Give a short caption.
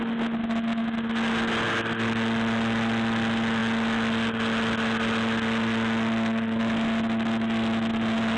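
Electric motor and propeller of a ParkZone radio-controlled biplane in flight, heard close up from its landing gear with wind noise over the microphone.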